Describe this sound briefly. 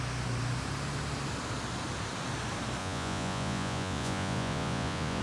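Steady rush of ocean surf breaking on a beach, with wind on the microphone.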